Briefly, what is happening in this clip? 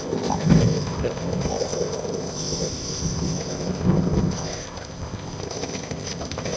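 Small offshore fishing boat at sea: a steady low rumble of motor and water, with brief faint clicks now and then.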